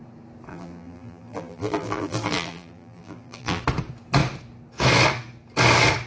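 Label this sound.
food chopper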